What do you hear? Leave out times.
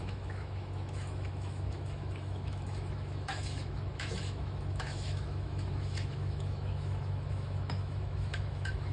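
Eating by hand: fingers mixing rice and chicken curry on leaf plates.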